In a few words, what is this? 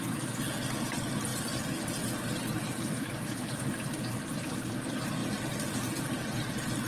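frying oil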